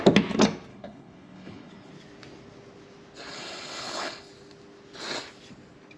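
Hard tools clinking against metal several times in quick succession, then two short hissing bursts a little over a second apart.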